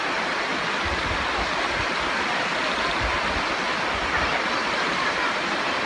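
Waterfall spilling down a steep rock face: a steady rushing hiss of falling water.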